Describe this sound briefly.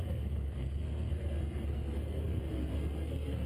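A late model stock car's V8 engine idling, heard from inside the cockpit, with small rises and falls in pitch.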